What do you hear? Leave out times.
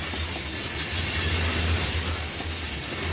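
A freight train of tank cars rolling steadily past with a continuous deep rumble.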